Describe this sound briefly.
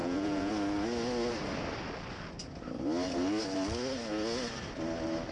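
Off-road dirt bike engine being ridden over a rough trail, its pitch rising and falling again and again as the throttle is opened and closed, with brief dips where it drops off.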